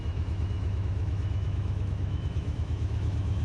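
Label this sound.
freight train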